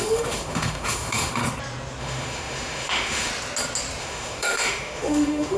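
A metal spoon scraping and clinking against a glass bowl while scooping out baked French toast, with several sharp clinks spread through.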